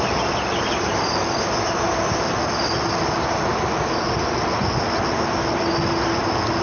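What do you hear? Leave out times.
Steady chorus of insects with a fine pulsing high buzz and a low steady hum beneath.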